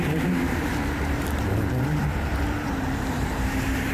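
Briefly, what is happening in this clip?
Car engines and traffic on wet pavement: a steady low rumble with a hiss of tyres over it.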